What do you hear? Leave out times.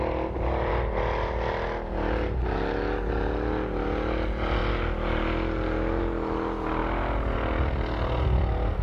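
V8 engine of an off-road 4x4 revving hard in snow.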